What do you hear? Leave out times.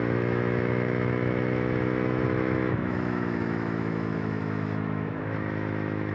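Bajaj RS200's single-cylinder engine running under way, its revs rising and falling with several sudden steps in pitch as it shifts through the gears. A metallic rattle comes from the loose rear number plate.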